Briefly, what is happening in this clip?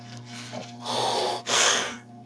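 A person crying right at the microphone, drawing loud sniffling breaths.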